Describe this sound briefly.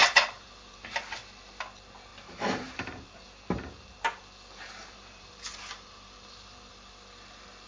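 Scattered knocks and light clicks at a gas stove under a wok of oil.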